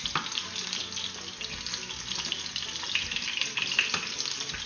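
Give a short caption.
Garlic cloves sizzling in olive oil in a frying pan, stirred with a wooden spoon, with a few light knocks of the spoon against the pan.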